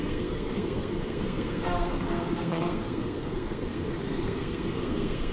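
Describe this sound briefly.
Small backpacking canister gas stove burning at full flame under a pot of water being heated: a steady low rushing hiss.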